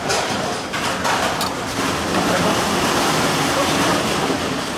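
Water rushing and splashing into a stainless steel sink as ramen cooking water is drained from an aluminium pot. The noise swells in the middle, with a few sharp clicks of metal tongs on the pot near the start and background chatter under it.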